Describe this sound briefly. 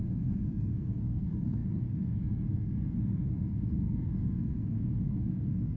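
Steady low cabin noise of a jet airliner in flight, the engines and rushing air heard from inside the cabin.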